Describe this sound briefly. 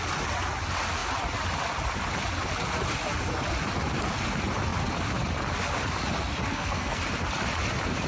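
Steady wind noise on the microphone, mixed with water rushing past the hull of a catamaran moving through the water.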